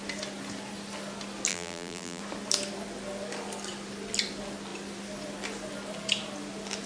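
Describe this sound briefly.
A person eating rice and curry by hand, with wet chewing and occasional sharp mouth clicks and smacks, about four over the stretch. A steady low hum runs underneath.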